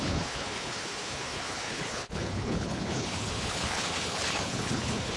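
Strong, gusty wind blowing across the microphone: a steady, loud rush of wind noise, broken by a brief dip about two seconds in.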